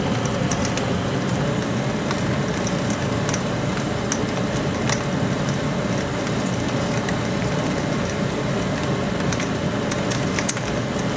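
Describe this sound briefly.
Steady storm noise of wind and rain against a window, with scattered faint taps of drops.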